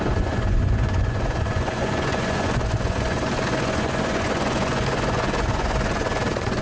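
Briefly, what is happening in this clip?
Helicopter running steadily, heard from on board: rapid rotor chop with a constant turbine whine.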